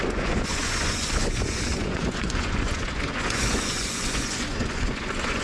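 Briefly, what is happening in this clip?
Wind buffeting the microphone of a mountain bike rider's camera during a fast descent of a dirt singletrack, with steady tyre-on-dirt and bike noise underneath.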